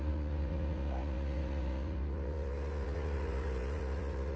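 Kioti tractor's diesel engine idling steadily.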